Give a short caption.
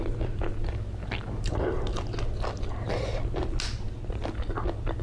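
Close-miked chewing of a mouthful of rice eaten by hand, with wet mouth clicks and smacks throughout.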